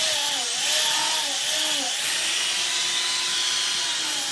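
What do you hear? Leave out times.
An electric power tool runs continuously, its motor pitch sagging and recovering again and again over a steady hiss.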